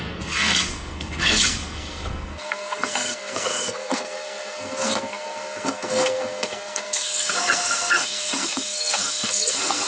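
A utility knife blade scraping and cutting through carpet in rough strokes. About two and a half seconds in, a cordless drill takes over, running with a steady whine and scattered clicks, loudest and hissiest in its last few seconds.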